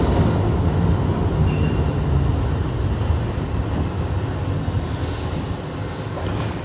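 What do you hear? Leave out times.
R62A subway train running along the track, its steady rumble gradually fading.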